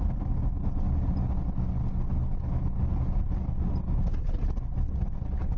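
Inside the cab of a 2002 Hyundai Galloper II on the move, the diesel engine and road noise make a loud, steady low rumble.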